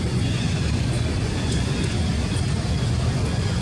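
Steady low outdoor rumble, with a faint hiss and a few soft ticks over it.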